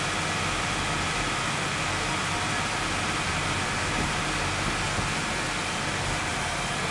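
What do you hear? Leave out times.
Small river ferry's diesel towboat engine running steadily under way, a constant low drone, with the rushing wash of the propeller wake.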